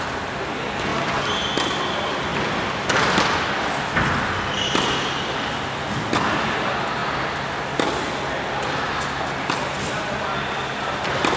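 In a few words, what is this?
tennis ball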